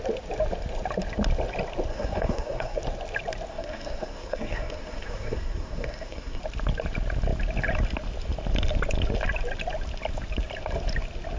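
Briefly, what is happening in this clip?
Muffled water noise recorded underwater.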